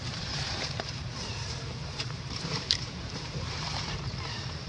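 Steady low rumble and hiss of outdoor background noise, with a few sharp clicks, the loudest about two and a half seconds in and another near the end.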